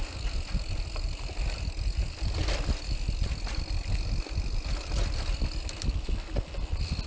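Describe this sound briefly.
Mountain bike riding fast over a dirt singletrack: a heavy low rumble of wind and trail vibration on the microphone, with many small rattles and knocks from the bike over the rough ground.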